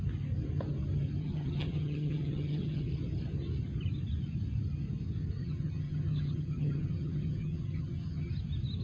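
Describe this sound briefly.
Outdoor ambience: a steady low rumble.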